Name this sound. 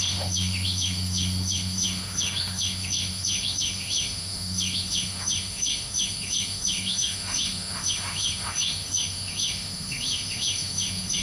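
chirping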